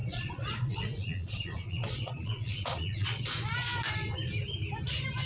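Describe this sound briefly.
Chickens clucking, with a steady low hum underneath. A few sharp clicks and knocks come from hands working the plastic filter drum and its pipe fittings.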